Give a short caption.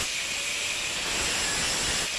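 Handheld angle grinder with an abrasive disc cutting through steel saw-blade stock.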